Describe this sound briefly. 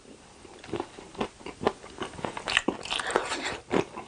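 Close-miked eating of sauce-glazed fried chicken drumsticks: biting, crunching and wet chewing.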